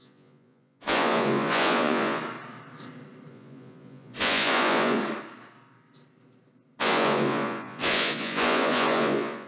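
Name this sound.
gunshot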